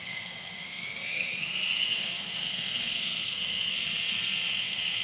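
Twin F100 turbofan engines of a taxiing F-15E Strike Eagle, whining over a low rumble; the whine rises in pitch about a second in, then holds steady.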